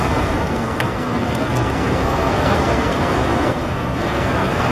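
Alstom Citadis low-floor tram rolling slowly along street track, heard under a steady low rumble of city street noise.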